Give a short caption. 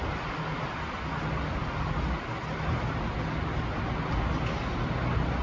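Steady low rumbling din of a busy railway station platform.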